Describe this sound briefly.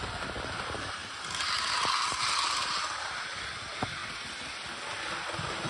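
Model railway HST train running laps of the layout.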